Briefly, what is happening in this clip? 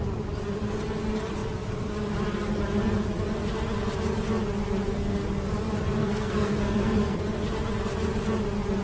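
Many honeybees flying and foraging together, buzzing in one continuous, steady hum of overlapping wingbeats.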